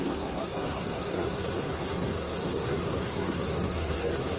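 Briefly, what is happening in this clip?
Small home-use combined rice milling machine running steadily, its electric motor humming under a constant mechanical whirr while milled rice grains stream from the chute into a box.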